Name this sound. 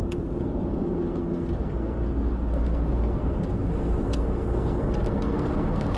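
car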